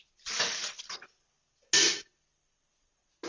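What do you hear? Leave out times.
Kitchen sounds of coffee being made at a counter.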